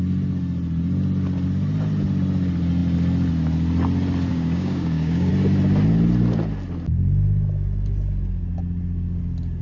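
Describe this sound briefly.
Toyota FJ Cruiser's V6 engine labouring up a steep, rutted off-road hill, its revs rising and falling over the ruts and growing louder as it approaches.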